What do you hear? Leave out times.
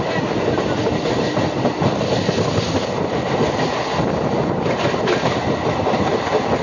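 MEMU electric multiple unit train running and gathering speed, heard from an open coach doorway: a steady rumble of wheels on rail with clickety-clack over the rail joints, and brief high wheel squeals at times.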